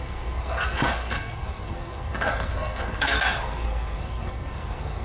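A cruiser bicycle being handled and moved, giving a few short metallic knocks and rattles, the loudest about three seconds in. A steady low rumble runs underneath.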